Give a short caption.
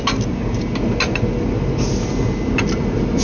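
WDM3A diesel locomotive's engine rumbling steadily at idle.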